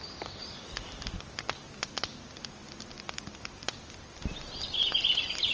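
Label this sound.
songbird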